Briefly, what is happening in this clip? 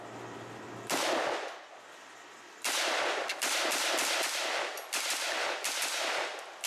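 Semi-automatic HK G36 rifle in 5.56 NATO being fired.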